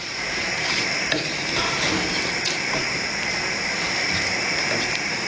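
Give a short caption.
Water being poured from a jug into a hot pot of rice and vegetables, with a steady liquid hiss and occasional knocks of a wooden spoon stirring in the pot.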